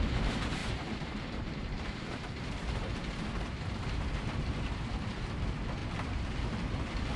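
Heavy rain drumming on a camper van's roof, heard from inside: a dense, steady patter over a deep continuous rumble.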